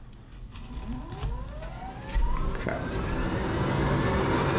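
Hakko fume extractor's fan motor spinning up after being switched on: a whine that climbs steadily in pitch over a growing rush of air, with a click near the middle.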